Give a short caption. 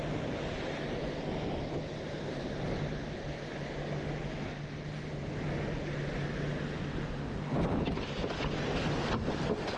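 Wind buffeting the microphone over small surf breaking and washing up a beach.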